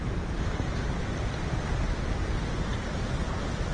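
Muddy floodwater rushing in a steady torrent across a road, a dense continuous roar of water.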